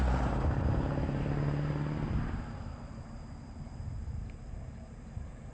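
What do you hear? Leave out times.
A car passing close by.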